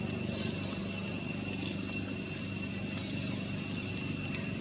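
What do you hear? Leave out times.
Steady outdoor background noise: a low rumble with a constant high-pitched whine running under it, and no distinct animal calls.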